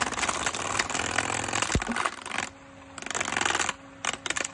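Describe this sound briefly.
Homemaker stand fan running while a metal rod is jammed through its grille into the spinning plastic blades, which clatter and rattle rapidly against it over a steady hum.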